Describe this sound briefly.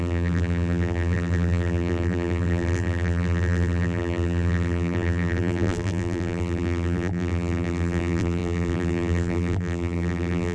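Case Maxxum tractor's diesel engine running steadily under load while it pulls a 56-disc harrow, a constant low drone with a steady whine above it.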